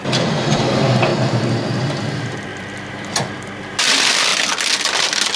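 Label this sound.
baking paper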